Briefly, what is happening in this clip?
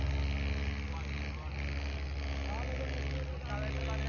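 New Holland tractor's diesel engine running at a steady speed while dragging a leveller over the dirt arena.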